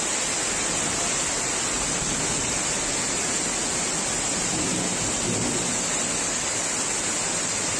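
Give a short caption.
Torrential rain pouring down in a steady, even hiss.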